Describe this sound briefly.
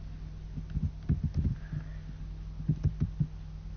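Computer keyboard typing in irregular bursts of dull, low taps, over a steady low electrical hum.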